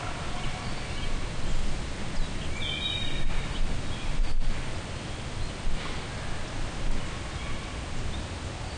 Evening Pennypack Park sounds
Recorded in Pennypack Park outside of Philadelphia, PA, USA, in May 2020.
bird, birds, birdsong, field-recording